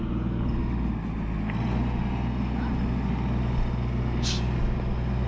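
An engine running steadily at a constant low hum, with a short hiss about four seconds in.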